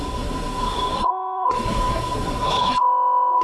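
Two censor bleeps, a pure steady tone with the rest of the sound cut out beneath it, each covering a word of low speech: the first about a second in and under half a second long, the second slightly longer near the end.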